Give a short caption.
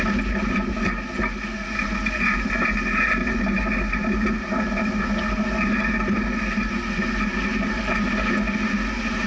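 Jeep driving along a dirt trail: a steady engine drone over a heavy low rumble of the vehicle.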